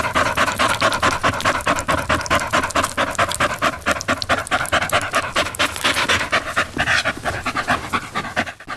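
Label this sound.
dog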